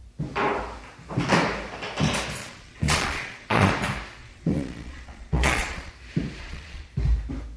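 Footsteps on a hardwood floor: a series of knocks, about one a second.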